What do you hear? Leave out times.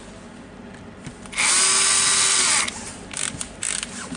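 Cordless drill driving screws into the plastic housing of a power tool.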